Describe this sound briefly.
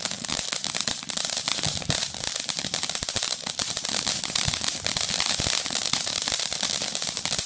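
Ground fountain firework spraying sparks, a steady loud hiss with dense fast crackling running through it.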